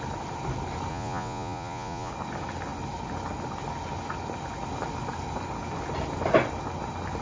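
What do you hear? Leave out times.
Pot of pork and vegetable soup at a rolling boil, with a steady bubbling hiss.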